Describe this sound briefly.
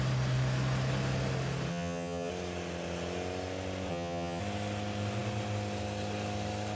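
Off-road 4x4 truck engine running: a low steady drone.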